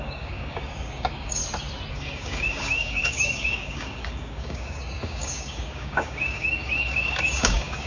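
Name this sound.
songbird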